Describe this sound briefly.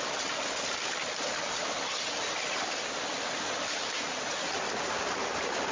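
Small forest stream running and splashing over rocks in a steady rush of water.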